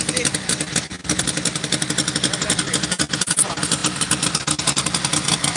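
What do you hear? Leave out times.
A drag race car's engine idling loudly with a fast, choppy pulse.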